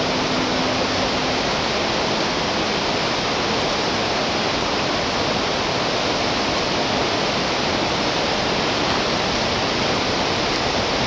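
Creek water rushing steadily, an even hiss that does not change.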